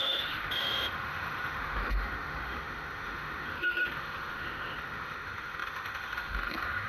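Motorcycle riding through city traffic, heard from a helmet camera: steady engine and road noise, with two short vehicle-horn toots at the start and a quick double beep about three and a half seconds in. A sharp knock comes about one and a half seconds in and another near the end.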